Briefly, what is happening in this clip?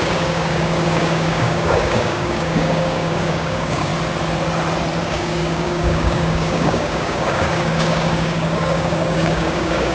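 Steady rush of water from a counter-current swim unit, with its pump's low steady hum and the splashing of a swimmer's arm strokes against the current.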